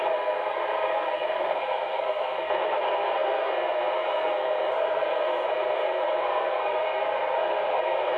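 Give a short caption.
Radio receiver hiss with the squelch open.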